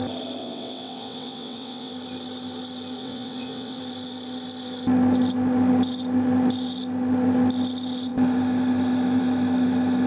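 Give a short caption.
Electric power tool motor running steadily with a strong even hum.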